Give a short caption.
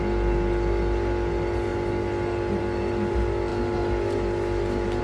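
A steady hum of several fixed tones over a low rumble, unchanging throughout.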